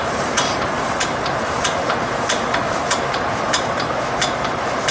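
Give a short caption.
Hydraulic pump of a Hoyer HML400 patient lift worked by its handle, lifting a person in the sling.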